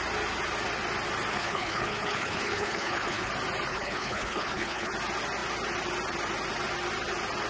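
John Deere 5090 tractor's diesel engine running steadily.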